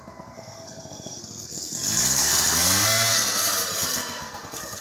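Yamaha Vino 50 cc scooter's small engine running as the scooter rides up and passes close by, swelling to its loudest about three seconds in, its pitch rising and then falling as it goes past.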